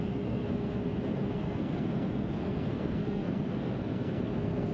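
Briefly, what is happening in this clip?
Pilatus Porter's engine and propeller running steadily, heard loud from inside the small plane's cabin on the approach to a glacier snow landing.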